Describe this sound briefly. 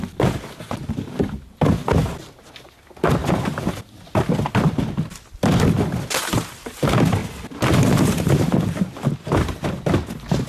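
Empty cardboard boxes being thrown and landing on a pile, a long run of thuds one after another at irregular spacing.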